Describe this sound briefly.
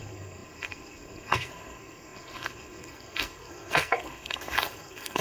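Vegetables being harvested by hand: several sharp snapping chops at irregular intervals, over a steady chirping of insects.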